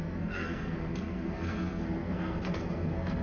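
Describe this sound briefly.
Steady low hum, with a few faint soft knocks and rustles scattered through it.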